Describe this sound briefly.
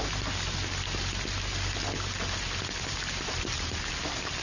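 Rain falling steadily, with many separate drops striking close by as scattered ticks over an even hiss.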